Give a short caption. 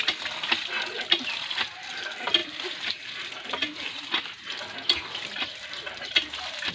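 Metal lever hand pump on a water well being worked steadily.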